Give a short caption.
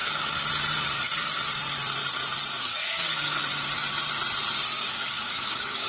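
Angle grinder cutting into a stone slab, running continuously under load, its pitch dipping now and then as the disc bites.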